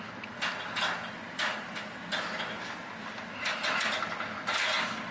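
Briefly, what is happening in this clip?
Metal wire dog kennel being handled and unfolded: irregular clicks, clinks and light knocks from its wire panels and latches.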